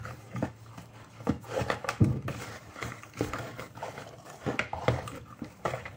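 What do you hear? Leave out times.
Hands rubbing seasoning into whole fish in a plastic bowl: faint, irregular rubbing and handling noises of palm on wet fish skin.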